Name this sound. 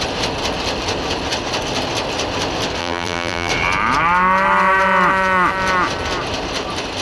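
cow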